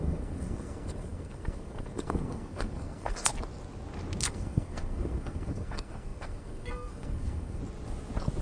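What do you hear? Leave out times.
Close-miked chewing of inari sushi, the rice in a soft fried tofu pouch, with many wet mouth clicks and smacks scattered throughout and a few duller knocks.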